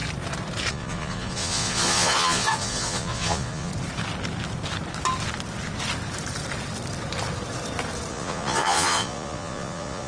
City of Chicago recycling bins - recycling on World Listening Day
World Listening Day, taking bags of recyclable waste out of car, tossing into large city dumpsters near Chicago Center for Green Technology, WLD
Chicago, IL, USA